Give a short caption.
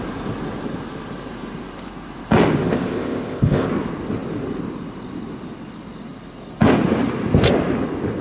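Aerial fireworks bursting: sharp booms at irregular intervals, some in close pairs.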